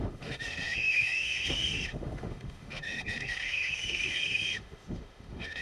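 Frigatebird calling at the nest: a high, rasping call held for about a second and a half, given three times with short gaps between.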